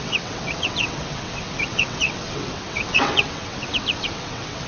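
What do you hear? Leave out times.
Young chicks peeping.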